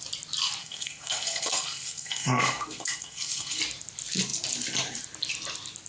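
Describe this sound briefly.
Eating by hand: soft wet squelches and clicks of fingers mixing puttu and fish curry on a plate, with chewing and lip smacks.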